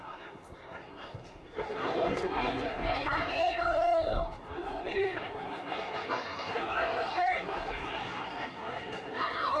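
Several voices shouting and calling out over one another on the sideline of a youth football match, with a loud drawn-out shout about three and a half seconds in and another near the end.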